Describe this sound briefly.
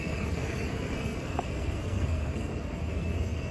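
Heavy trucks' diesel engines running in street traffic, a steady rumble with cars around.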